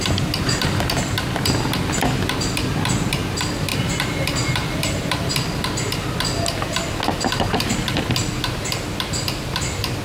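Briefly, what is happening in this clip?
Vintage Black Forest miniature wall clock ticking fast and evenly, its swinging-girl pendulum figure keeping the beat.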